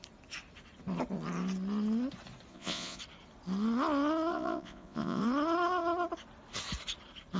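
A cat gives three long, low yowling growls, each about a second long, rising in pitch and then holding, as it bites and mouths at a person's sleeve. A fourth call is cut short near the end. Brief rustling noises come between the calls.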